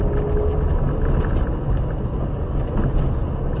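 Car on the move: a steady low rumble of engine and road noise, with a brief steady tone in the first second.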